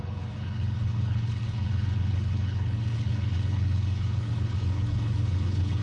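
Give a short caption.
Approaching BNSF diesel locomotives: a low engine rumble that grows steadily louder.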